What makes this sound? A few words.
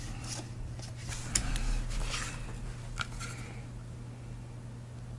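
trading cards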